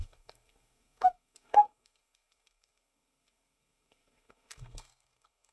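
A brief voice sound, then a few isolated computer keyboard key presses: two sharp taps about a second apart early on, and a couple of soft knocks near the end, with quiet gaps between.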